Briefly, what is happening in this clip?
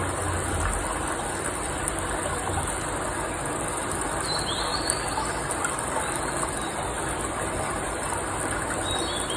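Steady high-pitched insect chorus over a constant hiss, with a bird giving short descending chirps now and then.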